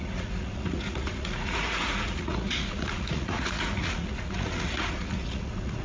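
Groceries being handled on a kitchen counter: a cardboard cereal box rustles about one and a half seconds in, and items knock lightly as they are set down, a few times, the sharpest a little before three and a half seconds in. A steady low hum runs underneath.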